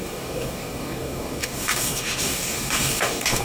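A picture book's paper page being turned by hand and smoothed flat: a few soft rustles and taps in the second half, the loudest a little before the end, over a faint room hum.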